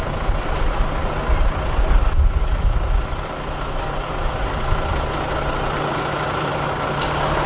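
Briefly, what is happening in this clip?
A large road vehicle's engine running close by over steady traffic noise, with a low rumble throughout.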